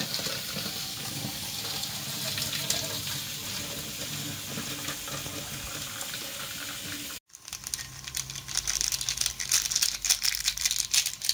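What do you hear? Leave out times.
Hot cooking water splashing and draining into a stainless steel sink as boiled instant noodles and lettuce are tipped into a wire-mesh strainer.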